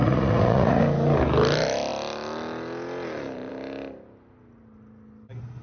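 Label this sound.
car engine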